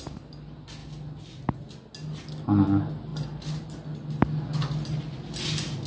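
Steel plates and utensils being handled, with light clinks and two sharp clinks about one and a half and four seconds in, over a steady low hum.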